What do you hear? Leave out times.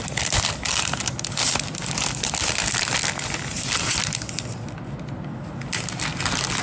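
Clear plastic bag crinkling and rustling as plastic model-kit sprues are handled in it, irregular and crackly.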